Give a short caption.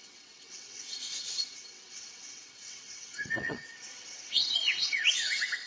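Karawan (stone-curlew) calling.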